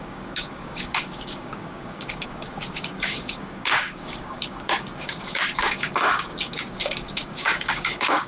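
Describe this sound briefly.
Hands flipping through a stack of Panini Prizm basketball trading cards: cards slide and flick against one another in irregular soft clicks and snaps.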